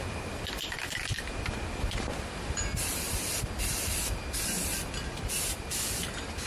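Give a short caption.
Paint being sprayed onto a Bridgeport milling machine's cast-iron knee.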